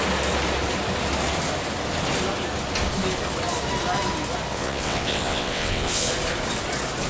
Cl., Medellín, Belén, Medellín, Antioquia, Colombia - MetroPlus, recorrido estacion Universidad De Medellin - Los Alpes.
Es un paisaje muy contaminado auditivamente, donde hace alarde el constante bullicio humano y la maquinaria destinada para el transporte. Lo cual opaca casi totalmente la presencia de lo natural y se yuxtapone el constante contaminante transitar humano.